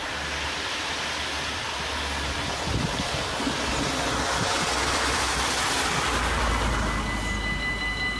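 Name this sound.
level crossing bell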